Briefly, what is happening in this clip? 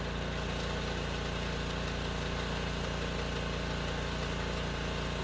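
Honda-powered gas pressure washer engine running steadily, driving the pump of a drain jetter while the jetter hose clears a buildup clog in a kitchen drain line.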